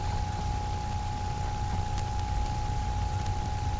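Room background noise: a steady low hum with a thin constant tone above it and a few faint clicks.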